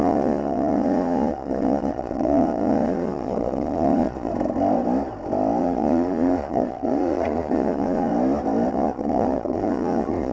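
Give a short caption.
KTM 300 XC-W's two-stroke single-cylinder engine revving up and down over and over as the dirt bike climbs a steep, rocky trail, with short dips where the throttle is eased.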